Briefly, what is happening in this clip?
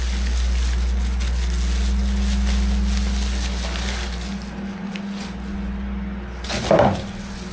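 Bubble-wrap mailer and plastic packaging rustling and crinkling as it is opened by hand.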